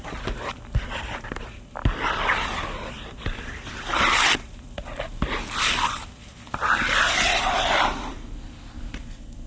This is the lil' Wifey lathe & plastering the walls, or mixing creams, or ice skating...😁